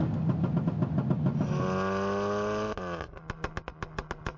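Volkswagen Golf 8 R's turbocharged 2.0-litre four-cylinder worked hard in race mode: the revs drop with a crackle, climb again, then about three seconds in the throttle is lifted and the exhaust lets off a rapid string of sharp pops and bangs on the overrun, the effect of its Stage 2 remap.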